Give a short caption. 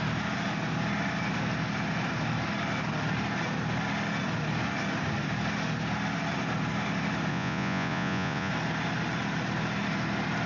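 Sonalika tractor's diesel engine running steadily, heard close up from the driver's seat as the tractor drives through wet paddy-field mud.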